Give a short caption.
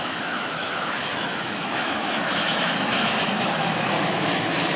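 A single-engine Cessna propeller plane climbing out at full power.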